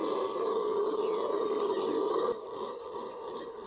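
Venezuelan red howler monkey howling: a loud, raspy, droning roar that breaks off about two and a half seconds in, leaving fainter sound.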